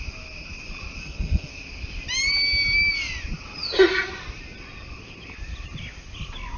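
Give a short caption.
Outdoor rural ambience with wild birds calling.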